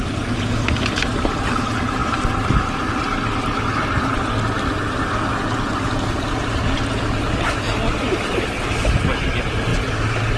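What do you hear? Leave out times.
Bass boat outboard motor running steadily at idle, a constant low hum, over wind and lapping water, with a few light knocks.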